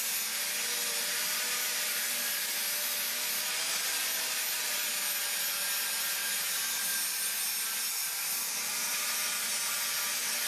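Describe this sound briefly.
Electric angle grinder running steadily with a wire cup brush scrubbing rust off a steel chisel.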